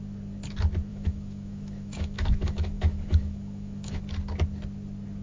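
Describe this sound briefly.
Computer keyboard keys being pressed in short, irregular runs of faint clicks, over a steady low hum.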